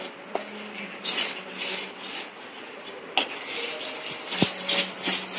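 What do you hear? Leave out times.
Metal spoon stirring milk in a steel bowl, with irregular scrapes and clinks against the bowl's bottom and sides throughout.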